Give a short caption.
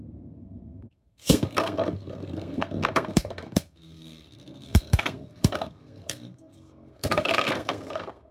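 Beyblade Burst spinning tops in a plastic stadium: scattered sharp clicks and ticks over a faint steady whirr as the tops scrape and knock against the stadium.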